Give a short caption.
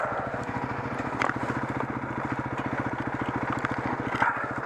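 Dirt bike engine idling with an even, rapid beat and a few sharp clicks.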